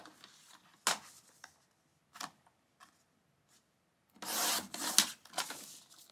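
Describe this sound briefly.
Sliding paper trimmer cutting cardstock.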